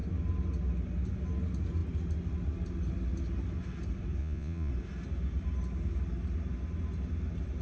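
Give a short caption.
Mack MP7 diesel engine of a Mack Granite dump truck running steadily, a low rumble heard from inside the cab.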